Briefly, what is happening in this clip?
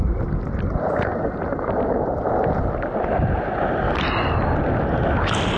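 Water rushing and splashing along a kayak's hull as it is paddled out through small waves, with wind buffeting the microphone and scattered sharp knocks.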